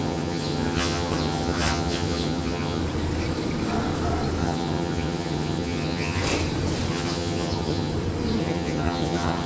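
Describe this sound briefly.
A honey bee swarm cluster buzzing, the steady hum of many bees at once. A thin, steady high-pitched whine sits above the hum, with scattered short faint chirps.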